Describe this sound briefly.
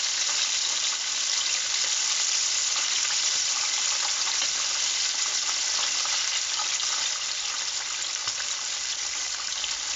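Battered chicken pieces deep-frying in hot oil in a pan: a steady sizzle.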